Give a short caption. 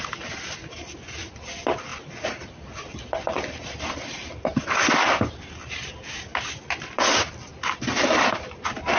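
Dry sand being handled by hand.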